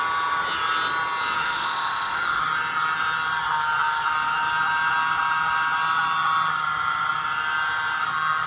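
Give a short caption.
Hair dryer running steadily with a motor whine and low hum, its airflow blowing wet acrylic paint outward across a canvas to open a bloom.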